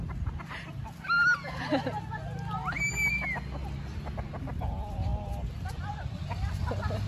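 A rooster calling and clucking, with a high call held for most of a second about three seconds in, and a child's voice among the calls.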